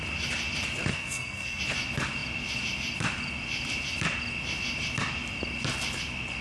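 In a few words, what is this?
basketball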